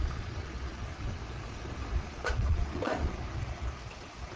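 A small steel spoon clinks twice against metal cookware, two sharp knocks about half a second apart, the second louder with a brief ring, over a low background rumble.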